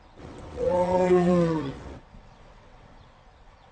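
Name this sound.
animal call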